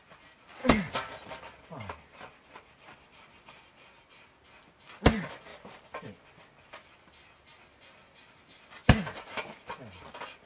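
A heavy punching bag kicked three times, about four seconds apart. Each kick is a sharp smack followed by a short falling groan and a fainter knock about a second later as the bag swings.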